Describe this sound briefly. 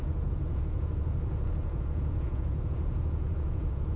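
Peterbilt semi truck's diesel engine running steadily at cruising speed, with a constant low drone of engine and road rumble.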